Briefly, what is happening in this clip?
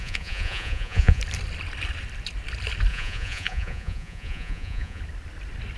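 Wind buffeting the microphone on a sea kayak's deck, with water splashing and hissing around the hull as it is paddled through choppy waves.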